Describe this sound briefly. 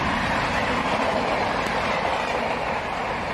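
Passenger train running past at speed, its coaches rattling and rumbling over the rails.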